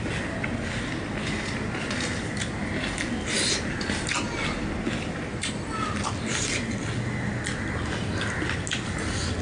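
Close-up eating sounds of pomelo pulp: fingers mixing the juicy segments on a steel plate and the mouth chewing them, heard as irregular wet clicks and smacks.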